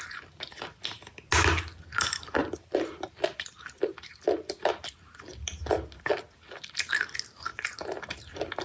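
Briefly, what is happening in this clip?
Close-up crunching bites and chewing of broken pieces of baked clay (terracotta) pottery. Irregular crisp crunches run throughout, and a few sharper, louder bites stand out.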